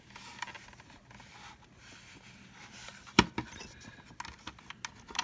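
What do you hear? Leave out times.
Plastic vacuum housing and parts being handled: scattered clicks and scraping.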